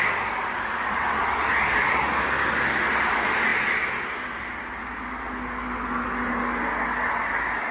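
Road traffic: a steady rush of tyre noise from cars passing close by, swelling and fading as each goes past and easing a little about four seconds in.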